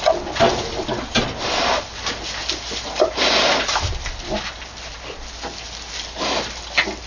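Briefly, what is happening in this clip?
Farrowing sow and her newborn piglets in a straw pen.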